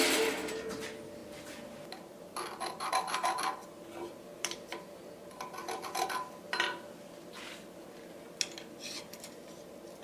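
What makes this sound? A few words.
bandsaw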